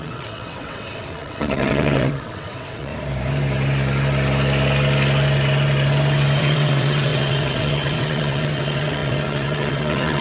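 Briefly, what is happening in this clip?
International ProStar truck's ISX Cummins inline-six diesel engine running steadily under load.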